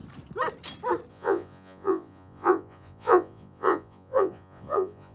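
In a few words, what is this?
dog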